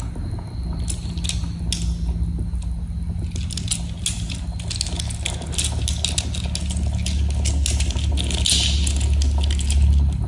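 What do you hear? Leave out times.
Small plastic Transformers Crash Combiners figure being folded and twisted by hand: scattered clicks and snaps of its plastic joints and panels.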